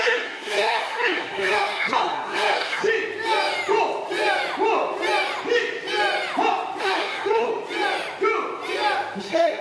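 A karate group of adults and children shouting in unison with each punch from horse stance: a fast, even run of short shouts, about two or three a second, each falling in pitch.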